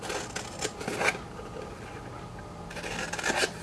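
Scissors snipping through patterned paper, faint: two short cuts in the first second or so, then a longer stretch of cutting near the end.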